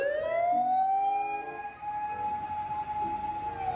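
Fire engine siren winding up from low to a high steady wail, then beginning to slide back down in pitch near the end, on a red Hino fire pump truck.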